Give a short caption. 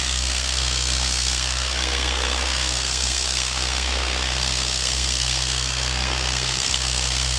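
Pressure washer running steadily: an even engine drone under the hiss of the high-pressure water jet spraying onto brick pavers.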